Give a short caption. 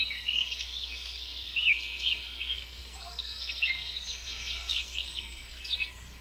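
Small garden songbirds chirping and singing, with quick rising and falling notes.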